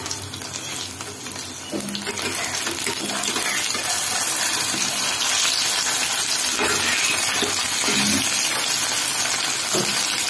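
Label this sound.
frying food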